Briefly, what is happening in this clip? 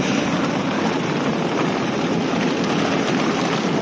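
Heavy rain pouring down steadily, an even rushing noise with no break.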